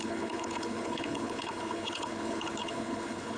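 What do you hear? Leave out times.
A cloth or paper towel wiped by a gloved hand over the sanded wooden centerboard, making scattered light ticks and rustles over a faint steady hum.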